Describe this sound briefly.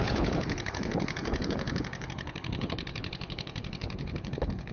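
Old farm tractor's engine running steadily as it drives along a road, heard close from on board the tractor.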